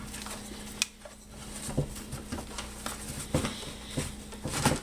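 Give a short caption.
Canvas magazine bandolier being pushed and wedged into a steel 40mm projectile ammo can: fabric rustling.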